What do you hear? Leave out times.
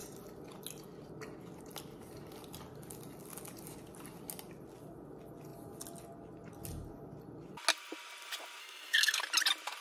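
A person chewing and crunching flaky pastry, with crackles of crust as pieces are torn off and bitten.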